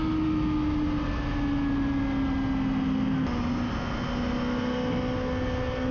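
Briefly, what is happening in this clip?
Sport motorcycles ridden hard at high speed, heard from the saddle of a Yamaha FZ6, with a KTM 1290 Super Duke R V-twin on an Akrapovic exhaust alongside and ahead.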